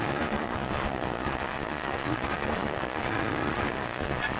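Motorcycle riding in traffic: heavy wind rush on a helmet-mounted microphone over a running engine, with a steady low hum that comes and goes.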